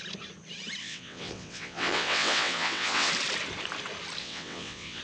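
Hooked largemouth bass thrashing and splashing at the water's surface beside the boat, a loud burst of splashing starting about two seconds in and lasting about a second and a half.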